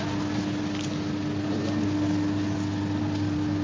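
A steady mechanical hum holding one constant tone over a low drone, with faint background noise.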